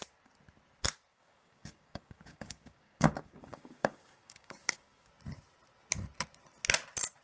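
Plastic shell of a cheap USB power bank being pried open: a series of sharp plastic clicks and snaps as the case clips let go, the loudest about three seconds in, with a longer grating stretch near the end as the shell comes apart.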